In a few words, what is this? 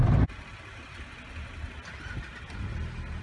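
jeep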